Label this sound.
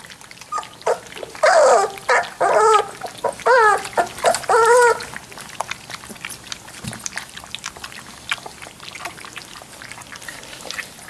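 puppy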